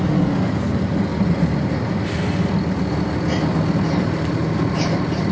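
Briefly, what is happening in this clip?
1999 NovaBus RTS transit bus's Cummins ISC diesel engine heard from on board.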